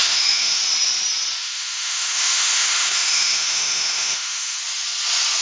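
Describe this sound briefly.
Angle grinder with a thin green disc running and cutting radial grooves into a brass disc clamped in a vise, the grinding hiss rising and falling as the disc bites in and eases off.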